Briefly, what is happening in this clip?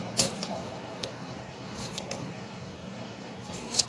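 Folded, fringe-cut paper being opened out and pressed flat by hand: faint, scattered crinkles and clicks of the paper.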